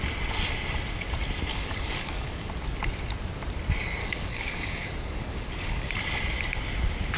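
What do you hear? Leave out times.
Small waves lapping and splashing against the hull of a drifting boat, over a low rumble of wind on the microphone.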